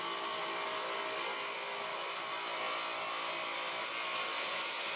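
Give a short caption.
Bench grinder wheel grinding a bevel onto the edge of 1/8-inch hot-rolled steel.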